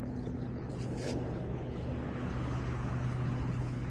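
A steady, unchanging low motor hum over an even background hiss.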